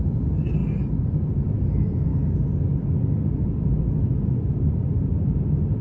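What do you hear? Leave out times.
Steady in-cabin noise of an Airbus A350-900 in flight: the Rolls-Royce Trent XWB engines and the airflow make a loud, even low rumble, heard from a window seat over the wing.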